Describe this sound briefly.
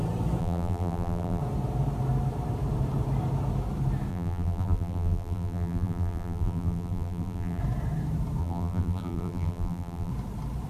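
Vehicle cabin noise while driving: the engine and tyres give a steady low rumble heard from inside the car.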